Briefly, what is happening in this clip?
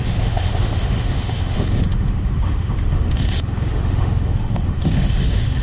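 Small outboard motor on a 12-foot aluminum boat running steadily at trolling speed, a low, even hum.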